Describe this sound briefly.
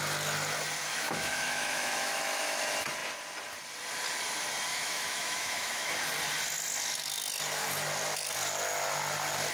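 Twin-spindle woodworking drilling machine running, its two drill bits boring rows of holes in wooden chair parts with a steady motor hum and the hiss of cutting wood.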